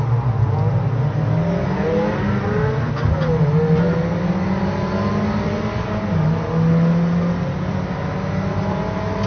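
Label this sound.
race car engine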